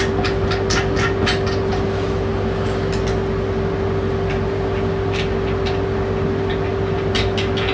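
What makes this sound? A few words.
bidet fittings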